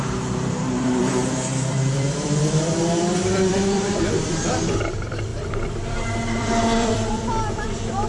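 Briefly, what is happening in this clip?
Go-kart engine running steadily.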